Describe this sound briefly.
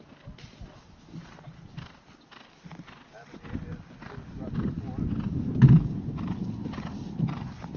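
A horse galloping past on turf.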